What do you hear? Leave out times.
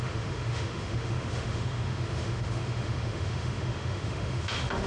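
Scattered metal clanks and knocks from work on a biogas plant pump, over a steady low machine hum.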